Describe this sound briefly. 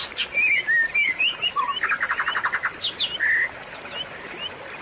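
Small songbirds chirping steadily, with many short sweeping chirps and several quick rapid-fire trills, over a steady background hiss of trickling water.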